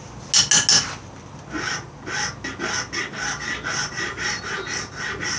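Three sharp knocks close together about half a second in, then a small hand file rubbing back and forth over a soft London plane wood stick handle clamped in a vice, in short even strokes about two to three a second.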